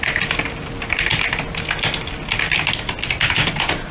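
Typing on a computer keyboard: quick runs of key clicks in several short bursts, densest in the second half.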